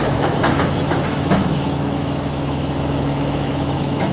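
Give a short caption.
Sugarcane harvester's engine running steadily.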